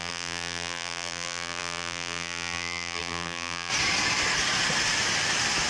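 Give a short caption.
Small geared electric drive motors of a four-wheel Mecanum-wheel robot whining steadily as it drives across carpet.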